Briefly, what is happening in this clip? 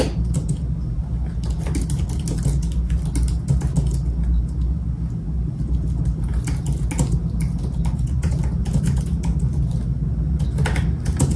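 Typing on a computer keyboard: runs of key clicks at an irregular pace with short pauses between them, over a steady low hum.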